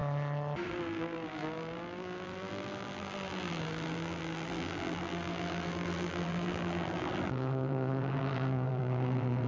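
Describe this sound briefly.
Rally car engines revving hard on a wet track, one car after another, the pitch climbing and dropping with throttle and gear changes over a hiss of tyres on standing water. The cars are a BMW 3 Series sliding round cones, a Fiat Cinquecento and a Mitsubishi Lancer Evolution, with abrupt changes from one car to the next.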